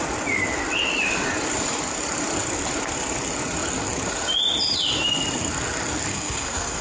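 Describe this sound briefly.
Rural outdoor ambience: a steady high-pitched drone of insects over a constant low rumble.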